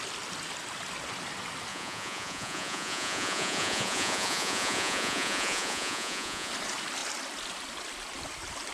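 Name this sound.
ocean waves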